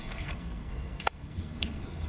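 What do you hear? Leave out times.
A large kitchen knife slicing and scraping along a big fish's backbone.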